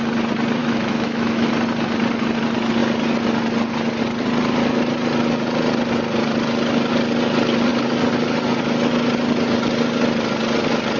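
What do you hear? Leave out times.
Small motorboat engine running steadily at an even speed, a constant drone.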